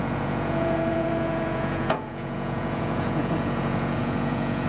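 Bobcat skid-steer loader's engine running steadily close by. A higher whine comes in for about a second near the start, and a sharp knock sounds about one and a half seconds in.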